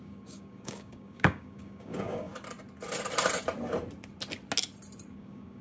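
A plastic tub of ricotta is set down on a kitchen counter with a sharp knock, followed by rustling and scraping as it is handled. A few quick clicks come about four and a half seconds in as its snap-on plastic lid is pried off. A faint steady hum runs underneath.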